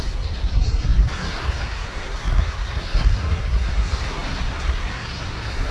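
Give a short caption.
Small river flowing steadily with a continuous rushing sound over a low rumble.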